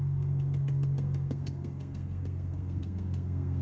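A steady low machine hum, like an idling engine, with faint scattered clicks over it.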